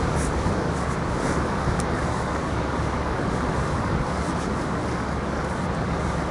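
Steady low outdoor rumble of wind and distant traffic by the river, with a few faint ticks as twigs are handled.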